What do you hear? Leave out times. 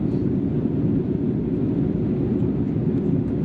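Airbus A320 cabin noise in flight: a steady low rumble of the engines and airflow, with a faint constant hum.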